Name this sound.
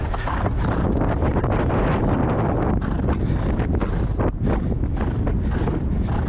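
horse hooves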